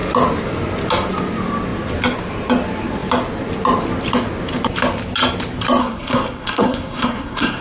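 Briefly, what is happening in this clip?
Metal wire whisk mashing banana chunks in a glass mug, its wires clinking against the glass over and over.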